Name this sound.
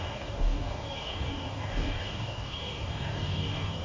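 turkey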